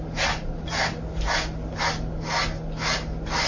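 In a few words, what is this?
dog brush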